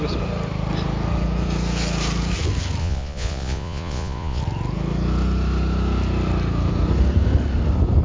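Motorcycle engine running as the bike rides along, its pitch rising and falling gently with the throttle.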